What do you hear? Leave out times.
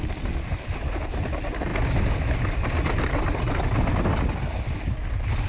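Wind rushing over an action camera's microphone as a mountain bike gathers speed downhill, mixed with the rattle of tyres and bike over the dirt trail.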